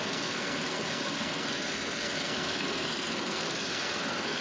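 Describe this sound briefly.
Pneumatic riveting hammer working against the steel hull plating of a ship: a loud, continuous metallic hammering clatter without pause.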